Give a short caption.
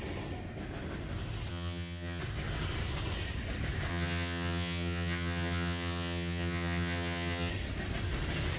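A long freight train of hopper cars rolling past close by.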